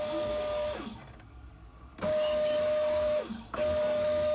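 RC sailboat's sail winch running in three separate bursts as the sheets are wound in and out. It makes a steady, even-pitched whine: the first run stops about a second in, then after a pause it runs for about a second, stops briefly, and runs again.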